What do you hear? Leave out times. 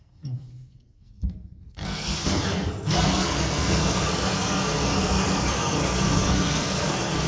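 Electric drill running under load, boring into a door to fit a lock, its motor pitch wavering as it cuts.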